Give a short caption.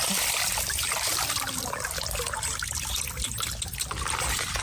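Water splashing and trickling in a shallow plastic basin crowded with koi: a run of small, irregular splashes and drips.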